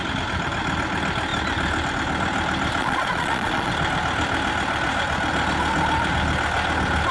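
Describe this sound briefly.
Kubota M4030SU tractor's diesel engine running steadily as the tractor drives up, getting louder as it nears.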